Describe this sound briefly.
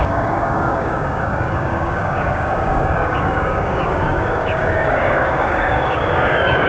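Mitsubishi F-2B fighter's single turbofan engine on landing approach: a loud jet roar with a high whine that slides down in pitch as the aircraft passes.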